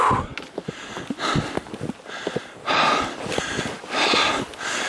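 Hard, heavy breathing of a person exerting themselves up a steep hill, a breath about every one and a half seconds, with short crunching footsteps in deep snow between the breaths.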